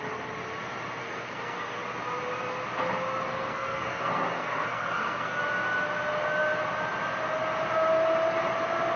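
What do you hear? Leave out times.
Light rail train running and gaining speed, heard from inside the car: a whine from its electric drive climbs slowly in pitch over a steady rumble of wheels on rail.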